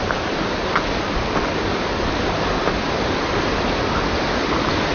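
Steady rushing of a mountain stream, with a sharp click about half a second in.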